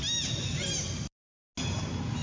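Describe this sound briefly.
Baby pig-tailed macaque crying in bouts of short, high squeals, each rising and falling in pitch.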